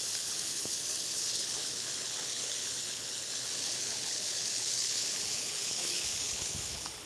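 Patties sizzling on a hot tabletop flat-top griddle: a steady frying hiss that grows quieter near the end.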